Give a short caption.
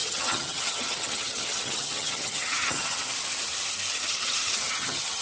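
Raw chicken pieces sizzling as they fry in oil and spice masala in a pan, a steady hiss, with a few faint knocks from a stirring spoon.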